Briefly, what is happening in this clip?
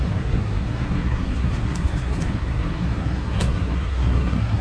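Steady machinery drone inside a mobile dog-grooming bus, a low rumble with a constant hum, with faint snips of grooming scissors here and there.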